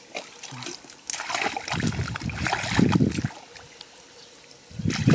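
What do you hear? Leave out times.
Hands groping and sloshing through thick mud and shallow muddy water while feeling for fish by hand, in two bouts of splashing.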